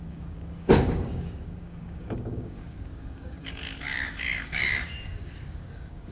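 A loud knock about half a second in and a weaker one soon after, then a bird calling about five times in quick succession.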